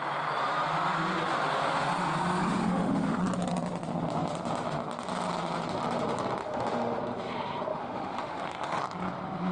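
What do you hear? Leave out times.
Subaru Impreza rally cars at full throttle, their turbocharged flat-four engines revving hard as they pass, with some tyre squeal.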